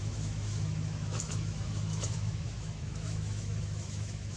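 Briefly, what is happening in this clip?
Steady low hum of an engine running, holding an even pitch, with a few faint high ticks now and then.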